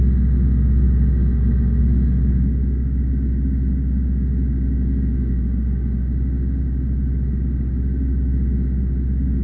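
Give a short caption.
Ursus C-355 tractor's four-cylinder diesel engine running hard under load while pulling a two-furrow plough through heavy ground, heard from inside the cab.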